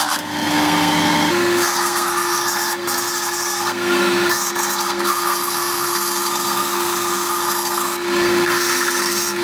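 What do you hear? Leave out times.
A file rasping against a spinning oak handle on a running Sieg C3 mini metal lathe, a scratchy wood-filing noise over the lathe's steady hum.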